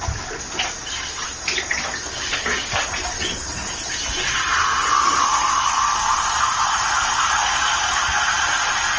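Water running steadily from a tap, off-camera. It grows fuller about halfway through and stops abruptly near the end, as the tap is turned off.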